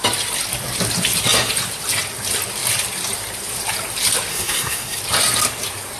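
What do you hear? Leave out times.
Pots and dishes being hand-washed in a stainless steel sink: repeated clatters, knocks and scrapes of cookware against the sink over steadily running water.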